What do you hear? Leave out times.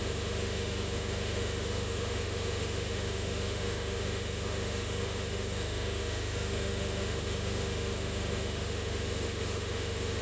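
Diesel engine of a wheeled logging skidder running steadily.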